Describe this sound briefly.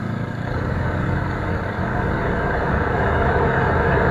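Polaris Sportsman 570 ATV's single-cylinder engine running on a dirt trail.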